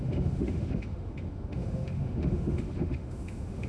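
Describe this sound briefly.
Car being driven, recorded from inside by a dashboard camera: a steady low rumble of engine and tyre noise, with a faint, regular ticking above it.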